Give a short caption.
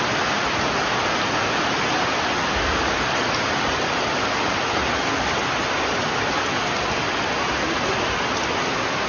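Steady rain falling on leaves and wet ground, an even hiss that holds level throughout.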